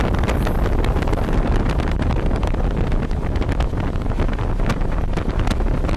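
Passenger train running at speed, heard from inside a coach: a steady rumble and rushing air, with wind buffeting the microphone and scattered sharp clicks from the wheels and track.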